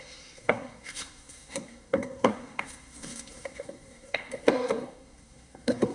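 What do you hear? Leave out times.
Metal hand tools and motorcycle engine parts clinking and knocking in an irregular run, some strikes ringing briefly; busiest in the first two-thirds.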